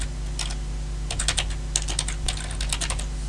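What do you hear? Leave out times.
Typing on a computer keyboard.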